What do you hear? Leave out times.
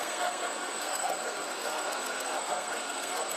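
Metal lathe running at speed with its cutting tool on the shoulder of a threaded brass part: a steady machining whir with a thin, constant high whine.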